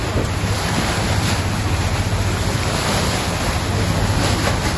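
Steady wind buffeting the microphone on the open deck of a moving tour boat, with water rushing along the hull and a low, even rumble underneath.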